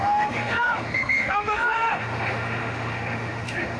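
Men's voices talking and calling out through the first half, fainter after, over a steady low hum.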